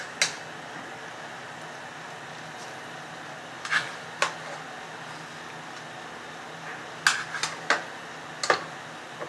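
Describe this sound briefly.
A serving spoon clinking and scraping against cookware as curry is dished out.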